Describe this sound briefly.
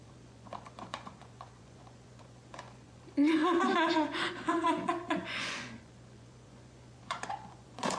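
Scattered light clicks and taps of small plastic lip balm tubes and caps being handled.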